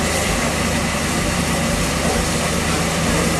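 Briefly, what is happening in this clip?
LNER A4 Pacific steam locomotive standing in steam, giving a steady hiss of escaping steam over an even low hum.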